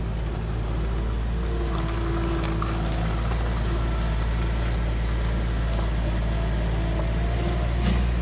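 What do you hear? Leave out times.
Bobcat skid-steer loader's diesel engine running, its note shifting as it drives up and lifts its bucket over the wall.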